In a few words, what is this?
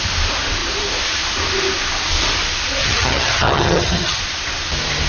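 boiling water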